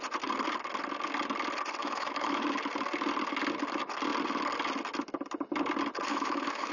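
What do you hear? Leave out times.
Wooden stir stick scraping around the sides and bottom of a plastic mixing cup while stirring two-part casting epoxy resin.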